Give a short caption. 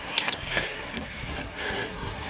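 Mountain bike riding over a rough dirt and gravel trail: tyres crunching and rolling, with scattered clicks and knocks from the bike jolting over roots and stones, and wind on the microphone.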